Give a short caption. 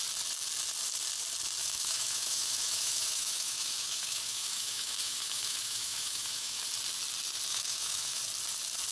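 Smashed ground-beef patty sizzling in a hot cast-iron skillet: a steady, high hiss.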